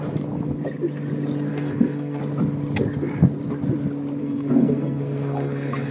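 A boat engine idling steadily as a low, even hum, with scattered light clicks and knocks over it.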